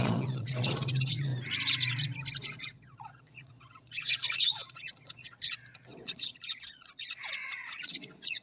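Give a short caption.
Budgerigars chattering in repeated bursts of warbling chirps and squawks, with short pauses between bursts.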